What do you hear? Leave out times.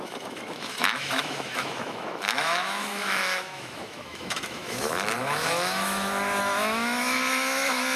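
Rally car engine accelerating hard.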